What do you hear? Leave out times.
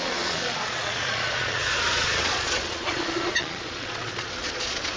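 Street noise: a vehicle passes close by.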